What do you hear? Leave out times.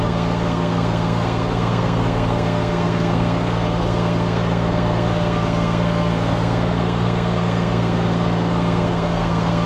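Farm stock pulling tractor's engine running steadily at full throttle under load as it drags the pulling sled.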